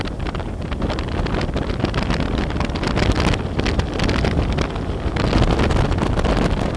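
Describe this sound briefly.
A BMW F800GS parallel-twin motorcycle being ridden, with wind rushing over the microphone. The noise grows steadily louder and is strongest in the later part.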